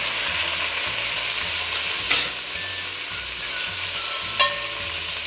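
Marinated chicken sizzling in its masala juices in a pot on the stove, with a foil cup of hot charcoal set among the pieces for smoking. A sharp clink sounds about two and a half seconds in, and a smaller one a couple of seconds later.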